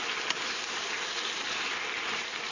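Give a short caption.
Chicken pieces and chopped tomatoes sizzling steadily in oil in a nonstick pan over high heat as a wooden spatula stirs them.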